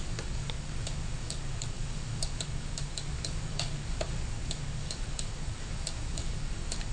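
Computer mouse and keyboard clicking: short, sharp clicks at irregular intervals over a steady low hum.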